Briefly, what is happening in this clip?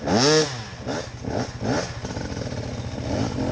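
Off-road motorcycle engines idling, with a run of about a dozen quick throttle blips, each rev rising and falling.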